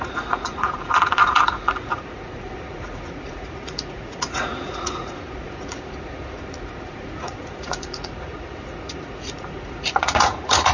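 Light metallic clicks and clinks of small steel gun-lock parts and locking pliers being handled while the pistol's mainspring is held compressed. There is a cluster of clicks in the first two seconds, a few scattered ones mid-way, and a louder pair of clatters near the end.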